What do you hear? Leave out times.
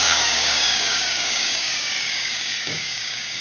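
Bosch 3725DVS random orbit sander sanding corrosion off the aluminum bottom of a jon boat.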